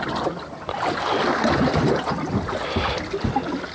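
Sea water lapping and sloshing against the hull of a drifting boat, an irregular splashing that swells about halfway through.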